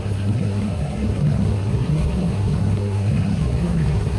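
Car engine idling with a steady low rumble.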